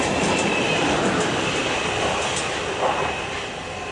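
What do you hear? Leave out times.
A South Western Railway electric multiple unit passing on the line.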